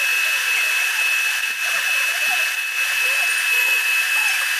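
Drilling machine running steadily with a high, even whine as its home-made stepped drill cuts out the body of a broken, seized spark plug from a cylinder head.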